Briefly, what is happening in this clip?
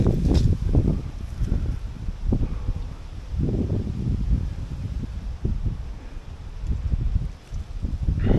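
Irregular rubbing, scraping and knocking as a climber shifts his hands, feet and clothing against the rough bark of a sugar maple, close to a body-worn action camera.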